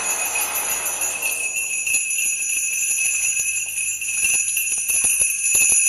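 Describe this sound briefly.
Free percussion improvisation: a dense clatter of shaken bamboo sticks mixed with jingling small bells.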